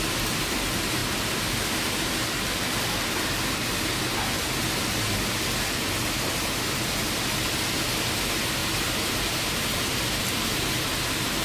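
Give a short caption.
Several model trains running around the layout's tracks.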